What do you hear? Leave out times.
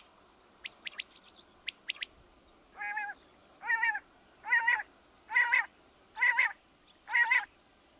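Quail calling.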